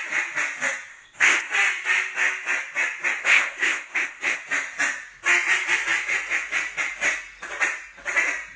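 A cutdown-style duck call blown hard in three fast runs of loud quacks, about five quacks a second, the last run trailing off near the end.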